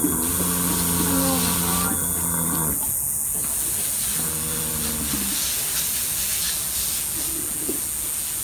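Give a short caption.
Steady hiss of a garden hose spraying water.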